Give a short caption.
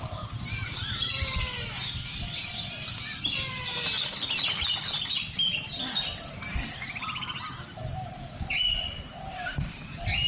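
Several birds chirping and calling in a zoo aviary, short overlapping chirps and quick whistled glides.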